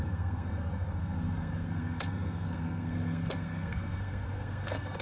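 Sharp plastic clicks from a Stihl 018C chainsaw's top cover being handled for removal: single clicks about two and three and a half seconds in, and a quick run of clicks near the end. Under them runs the steady low hum of an engine.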